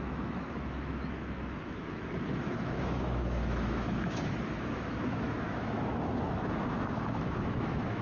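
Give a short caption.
JR Kyushu KiHa 220 diesel railcar running on single track, its diesel engine and wheel-on-rail clatter growing louder as it approaches. The sound is loudest.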